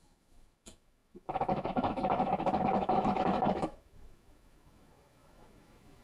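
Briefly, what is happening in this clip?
Water in the glass base of a Secret Hookah Stardust shisha bubbling as smoke is drawn through the hose.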